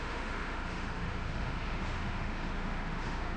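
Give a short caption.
Mercedes-Benz E-Class moving slowly under its automatic parking assistant, heard from inside the cabin as steady engine and tyre noise with a low rumble.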